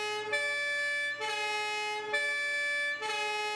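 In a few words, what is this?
fire truck siren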